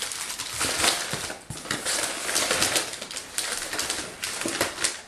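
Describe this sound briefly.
Foil trays and tins of cat food clicking as they are handled and set down, with packaging rustling and crinkling in bursts.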